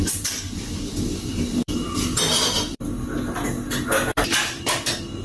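Kitchen cookware clatter: metal pots, pans and utensils knocking and clinking as they are handled, broken by several abrupt short gaps.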